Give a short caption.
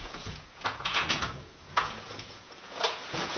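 Rustling and handling of a backpack and clothing as they are pulled on, in a series of irregular shuffles and knocks.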